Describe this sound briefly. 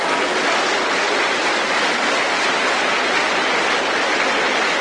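Steady noise of a large arena crowd in the stands.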